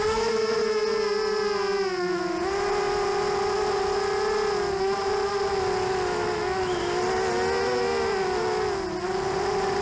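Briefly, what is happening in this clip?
FPV racing quadcopter's brushless motors whining close up at a steady high pitch, swinging up and down a few times as the throttle changes in flight.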